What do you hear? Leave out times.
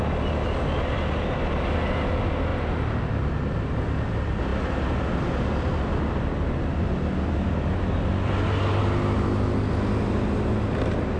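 Riding noise from a motor scooter on a town street.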